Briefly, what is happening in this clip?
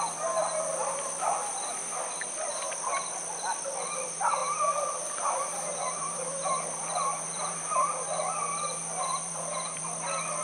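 A pack of rabbit hounds baying as they run a rabbit's trail, many voices overlapping.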